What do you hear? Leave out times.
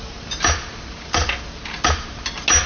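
Hand hammer striking a red-hot rebar on a small steel anvil block set on an oak stump.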